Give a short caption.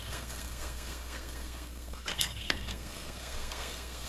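Hand ratchet turning head studs into a Honda B18 engine block: a few scattered ratchet clicks and metal taps over a low steady hum.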